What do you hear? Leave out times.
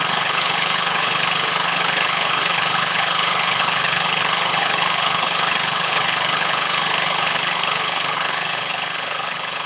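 Wilesco D20 model steam engine running steadily under steam.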